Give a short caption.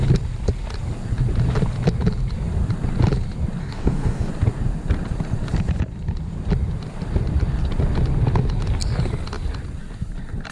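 Full-suspension mountain bike ridden fast down a rough dirt trail: a steady low rumble of wind and tyres, with the bike rattling and knocking over the bumps.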